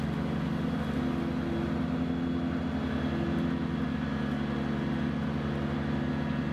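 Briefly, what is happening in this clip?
Kubota BX23S subcompact tractor's three-cylinder diesel engine running steadily while it mows with its mid-mount deck.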